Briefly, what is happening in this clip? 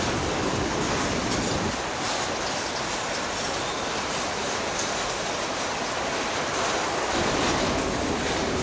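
Freight train boxcars rolling past close by, a steady loud noise of steel wheels running on the rails.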